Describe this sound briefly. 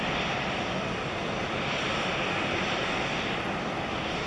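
Boeing E-4B's four General Electric CF6-50 (F103) turbofans at takeoff power as the jumbo jet climbs away: a steady, dense jet noise spread from deep rumble to hiss, holding an even level throughout.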